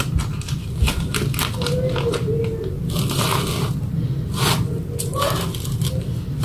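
Plastic sheet crinkling and rustling in faint, irregular crackles as it is pulled to ease a frozen cake out of a cardboard Pringles tube.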